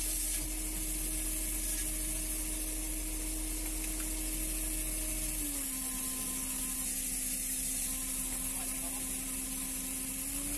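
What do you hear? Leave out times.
Fishing boat's engine and line-hauler machinery running with a steady drone while the longline is hauled.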